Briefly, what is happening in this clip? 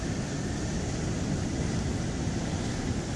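Ocean surf breaking and washing over rocks, with steady wind rumbling on the microphone.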